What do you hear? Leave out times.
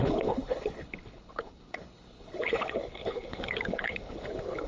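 Shallow water sloshing and splashing close to a waterproof action camera's microphone as a dog wades beside it. Several sharp knocks are scattered through it.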